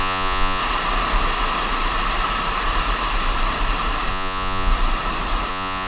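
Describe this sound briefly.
Ocean surf washing onto the beach in a steady hiss, with wind rumbling on the microphone.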